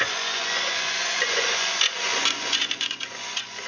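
Electric hand mixer running on a low setting, its beaters whisking a thin, runny mix of egg yolk, vinegar and lemon juice at the start of making mayonnaise. From about halfway, a run of clicks and knocks joins the motor as the beaters strike the bowl.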